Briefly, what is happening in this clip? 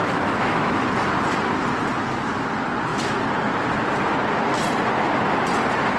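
Steady road traffic passing close by on a busy multi-lane road, its tyre noise swelling and ebbing as vehicles go past.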